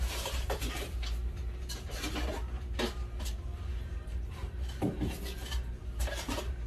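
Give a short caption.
Scattered light clicks, knocks and rubbing of kitchen utensils and food being handled, over a steady low hum.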